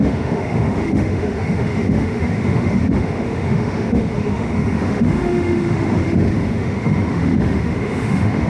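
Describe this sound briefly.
Renfe Alvia passenger train running past close along a station platform.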